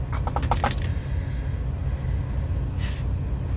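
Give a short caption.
Truck engine idling, a steady low rumble, running to charge the truck's low inverter battery. A few brief light clicks and knocks sound over it.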